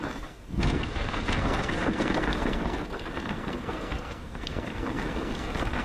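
Mountain bike ridden along a trail: wind rumbling on the microphone over tyre noise on dirt, with frequent knocks and rattles from the bike. It dips briefly about half a second in, then picks up again.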